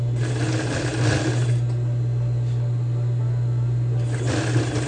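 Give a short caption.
Sewing machine topstitching denim in short runs, its motor humming steadily between them.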